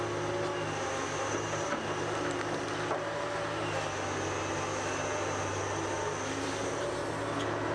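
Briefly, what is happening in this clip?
Heavy diesel earthmoving machinery working broken rock: a steady engine hum under a continuous rough grinding and scraping of rock.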